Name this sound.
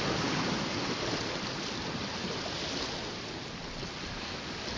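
ocean waves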